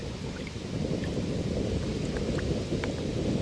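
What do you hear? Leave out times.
Wind buffeting the microphone.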